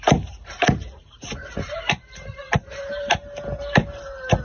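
Hand pounding in a small mortar with the wooden handle of a hatchet, crushing dry food: a steady run of sharp knocks, about eight, a little over half a second apart.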